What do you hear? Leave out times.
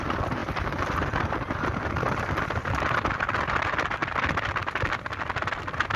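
Steady road and wind noise of a car driving along a paved road, heard from inside the car.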